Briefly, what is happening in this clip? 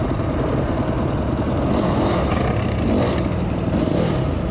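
Several trail-bike engines, including the Honda CRF250X four-stroke single carrying the camera, running at idle and low revs.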